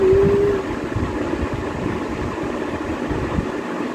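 A young child's brief, steadily held 'ooh'-like hum, about half a second long just after the start, over steady low room noise.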